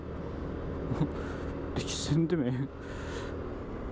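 Suzuki Burgman Street 125 scooter's single-cylinder engine running steadily under way, with two short bursts of hiss about two and three seconds in.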